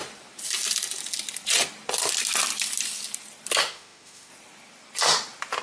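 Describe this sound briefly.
Fingers pressing, poking and folding white slime studded with small beads.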